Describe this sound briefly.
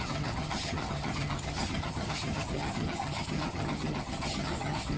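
Belt-driven Fred Parker stone crusher running and breaking brick: a steady mechanical run with irregular clattering and clinks of broken pieces.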